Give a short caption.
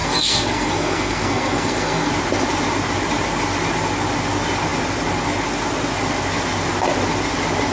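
Omelette cooking on a hot iron tawa: a steady low rumbling noise with a few faint pops.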